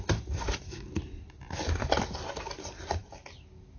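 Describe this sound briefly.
Paper trading-card code cards handled close to the microphone: irregular rustling, crinkling and scraping as the cards are shuffled and held up one by one.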